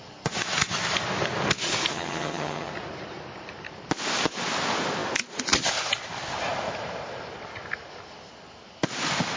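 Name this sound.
fireworks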